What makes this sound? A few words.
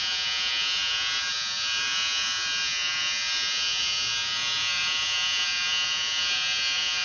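nail grinder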